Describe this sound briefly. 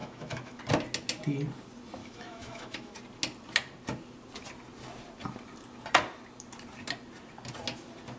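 Expansion card being fitted back into a slot of a steel PC case: an irregular string of sharp metallic clicks and knocks from the card's bracket against the case.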